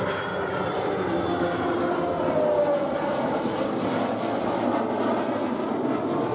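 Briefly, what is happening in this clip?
An F-22 Raptor jet flying past in formation with three piston-engined P-51 Mustangs.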